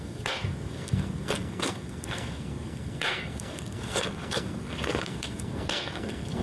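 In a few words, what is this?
flintknapping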